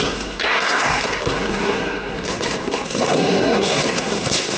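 Cardboard shipping box being cut and torn open by hand: tape and cardboard tearing and flaps scraping, in several uneven stretches with sharp clicks.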